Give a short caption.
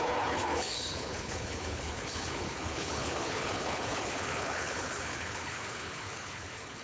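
CSX freight train led by a GE ES44AH locomotive sounding its horn in a series of blasts, the first two long, as it approaches and passes.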